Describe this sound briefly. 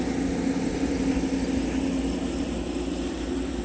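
Steady low drone of a vehicle engine, with a thin, steady insect trill from crickets high above it.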